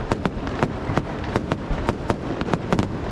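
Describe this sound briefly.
Fireworks display going off overhead.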